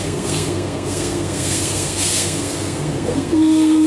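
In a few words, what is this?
room hum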